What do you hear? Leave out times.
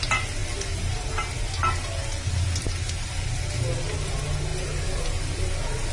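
Grated-potato tikkis sizzling as they shallow-fry in hot oil on a non-stick pan, a steady hiss with a few faint crackles over a low steady hum.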